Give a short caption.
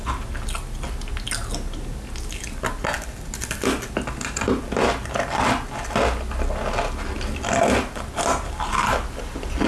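Close-miked biting and chewing of a crisp butter cookie.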